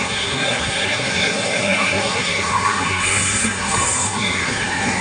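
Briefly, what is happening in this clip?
A warning siren wailing slowly.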